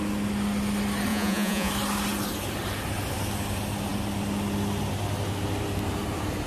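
Outdoor street ambience: a steady low mechanical hum under an even wash of traffic noise, which swells a little about one to two seconds in.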